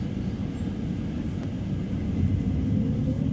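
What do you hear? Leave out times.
Bus driving, heard from inside the passenger cabin: a steady low rumble of engine and road noise, with a faint engine tone that slowly rises and falls.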